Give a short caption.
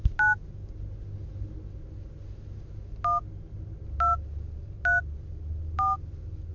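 Smartphone dialer keypad sounding a DTMF two-tone beep for each key pressed, first a quick run of key presses.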